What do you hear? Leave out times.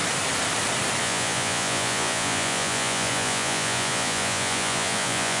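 River rapids: whitewater rushing over rocks in a steady, unbroken rush, more hiss than rumble.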